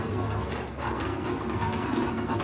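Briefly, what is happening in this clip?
Freely improvised double bass and drums played with extended techniques: a dense, continuous rubbing and scraping texture over a low drone, with shifting held pitches and no clear beats.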